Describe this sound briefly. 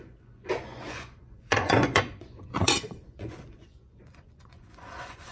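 Clinks and knocks of plates and a frying pan being handled.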